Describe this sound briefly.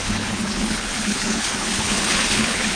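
A car passing on a wet road.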